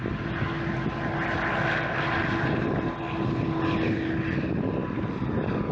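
Electra hybrid-electric demonstrator aircraft with a row of wing-mounted electric propellers, running at takeoff power as it takes off and climbs: a steady propeller and motor drone. A single held tone rides on the drone for most of the time and fades out near the end.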